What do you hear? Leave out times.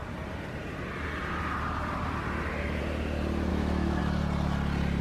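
A motor vehicle's engine passing by.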